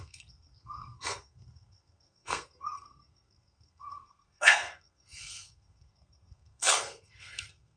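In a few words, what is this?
breathing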